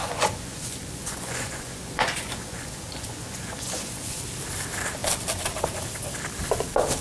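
Chef's knife knocking on a plastic cutting board as a bunch of fresh cilantro is chopped: a few scattered knocks, one sharp one about two seconds in and a cluster near the end.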